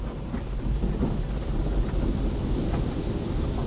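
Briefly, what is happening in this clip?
Tunnel car wash heard from inside the car: a steady low rumble of spray and wash equipment as tri-foam soap is laid across the windshield, with a few faint ticks of water and foam hitting the glass.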